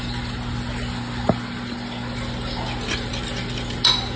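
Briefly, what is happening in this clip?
Cookware being handled on a glass-top electric stove.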